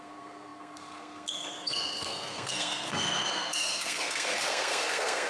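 Badminton doubles play: sharp racket hits on the shuttlecock and short high-pitched shoe squeaks on the court, starting about one and a half seconds in, then a dense din of noise with many quick claps.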